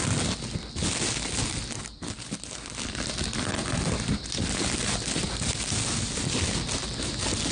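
Padded bubble mailer being torn open and handled: a continuous run of crinkling and tearing with many sharp crackles.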